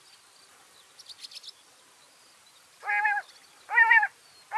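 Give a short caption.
Common quail calling.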